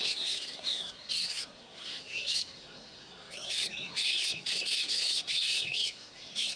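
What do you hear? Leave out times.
Many caged parrots calling together: chirps and squawks overlapping in rapid bursts.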